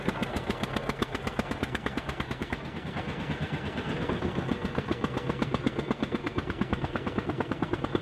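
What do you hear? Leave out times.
Vintage tractor engine running under way, a fast, even putter of firing strokes that carries on throughout.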